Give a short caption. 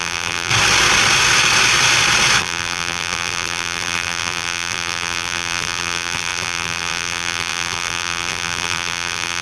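Small airplane's engine and propeller running steadily, heard through heavy wind rush over an action camera mounted outside under the wing, as the plane descends on approach to land.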